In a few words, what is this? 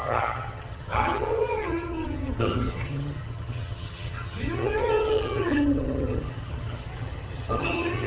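cat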